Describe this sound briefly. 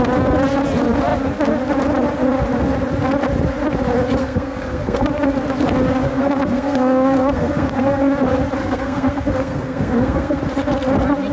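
A mass of honeybees buzzing loudly around an opened wooden hive box: a steady, slightly wavering drone, with a few light knocks.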